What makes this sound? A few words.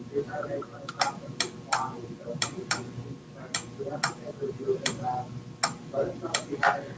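computer clicks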